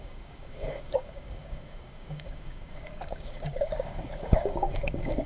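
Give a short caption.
Sea water sloshing and gurgling around a GoPro in its waterproof housing as it dips in and out of the surface and moves underwater, heard muffled, with scattered knocks and clicks against the housing.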